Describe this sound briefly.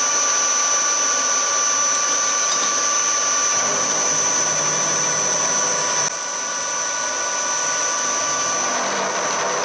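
Hafco HM 54GV milling machine running.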